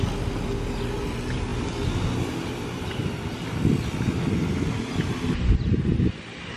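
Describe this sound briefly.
Wind buffeting a handheld camera's microphone.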